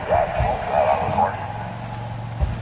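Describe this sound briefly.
Hoofbeats of a horse cantering on grass, coming as irregular footfalls.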